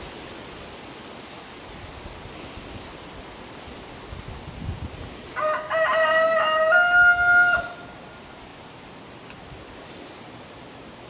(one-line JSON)
{"title": "rural atmosphere, a. m. - Propach, rooster", "latitude": "50.85", "longitude": "7.52", "altitude": "263", "timezone": "GMT+1"}